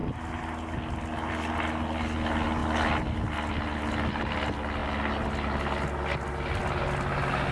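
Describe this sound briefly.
Steady low rumble of a lava fountain jetting from a volcanic crater.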